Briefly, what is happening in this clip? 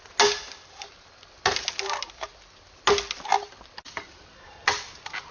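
Bamboo being cut and broken.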